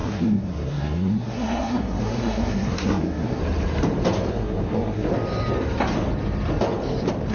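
Front-loader garbage truck's engine and hydraulics working the lift arms to lower an emptied steel dumpster. A whine dips and rises in pitch in the first two seconds, then several metal clanks and knocks follow in the second half.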